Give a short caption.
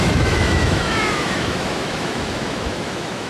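Ocean surf breaking on lava rock: a continuous rush of waves and spray, swelling and easing, with low thuds as heavier waves hit.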